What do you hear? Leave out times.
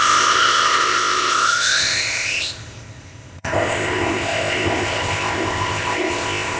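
Electric hand mixer running, its beaters whipping cream.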